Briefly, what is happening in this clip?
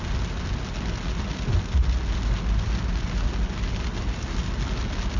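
A car driving through rain, heard from inside the cabin: a steady low road-and-engine noise with rain hissing on the glass and body.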